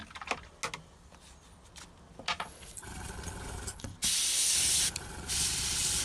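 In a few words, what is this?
airbrush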